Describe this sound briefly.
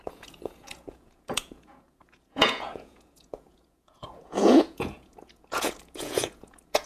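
A person chewing and sucking on red-braised chicken heads, crunching the small bones, in irregular bursts with sharp cracks now and then.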